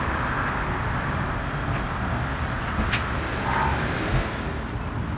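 City street traffic: a steady hum of passing cars, with a sharp click a little past the middle and a short thump soon after.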